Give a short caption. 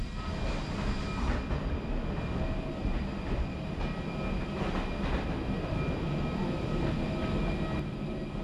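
Steady airport machinery noise, a low rumble and hiss with a faint high whine held throughout, heard from the boarding bridge and aircraft doorway of a parked airliner, with a few faint knocks of footsteps.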